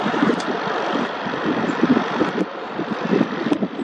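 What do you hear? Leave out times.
Steady outdoor rumble of distant heavy machinery.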